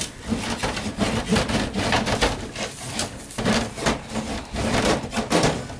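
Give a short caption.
Goats moving about in straw and bumping a wooden crate: rustling with scattered wooden knocks and thumps all through.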